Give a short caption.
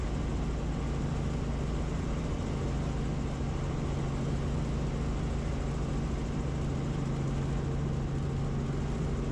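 Helicopter engine and rotor noise: a steady, loud drone with a few held tones over a low rumble.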